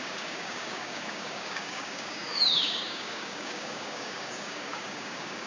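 Steady outdoor background hiss, with one short high-pitched call that falls in pitch about two and a half seconds in.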